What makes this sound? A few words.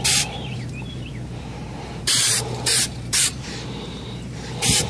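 spray paint can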